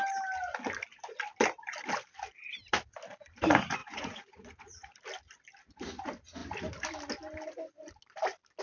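Pumpkin pieces being washed by hand in a plastic bucket of water: irregular sloshing and splashing with short knocks as the pieces are handled.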